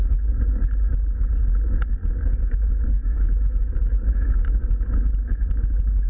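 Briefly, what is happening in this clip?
Steady rumble of wind and vibration on a bike-mounted action camera as a mountain bike rolls up a gravel road.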